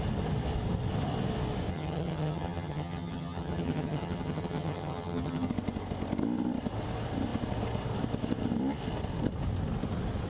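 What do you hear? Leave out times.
Off-road dirt bike engine under riding load, revving up and down over and over as the throttle is worked.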